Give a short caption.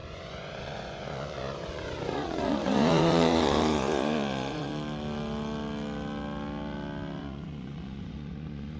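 Gas-powered radio-controlled model airplane's engine and propeller making several loud fly-bys, the pitch rising as it closes in and dropping away as it passes.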